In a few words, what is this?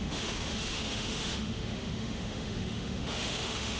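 pressure washer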